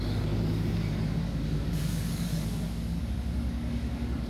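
A motor vehicle's engine running steadily close by, coming in loudly just after the start, with a hiss joining it about two seconds in.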